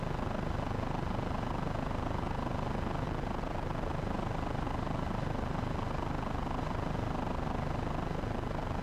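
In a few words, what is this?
background noise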